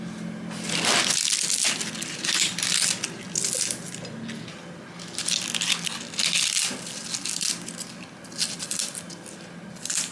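Iceberg lettuce leaves torn apart by hand, a run of about eight short crackling tears a second or so apart, each a brief crunch of the crisp leaves.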